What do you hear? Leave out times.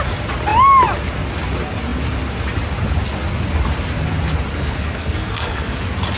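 Pet monkeys in a wire cage, with scattered sharp clicks and knocks as they handle and eat bananas.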